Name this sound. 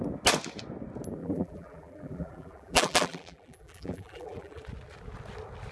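rifle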